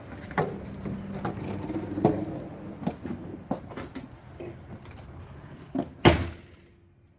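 Footsteps and knocks on the travel trailer's entry steps and floor, then the entry door shuts with one loud bang near the end, and the outdoor noise drops away.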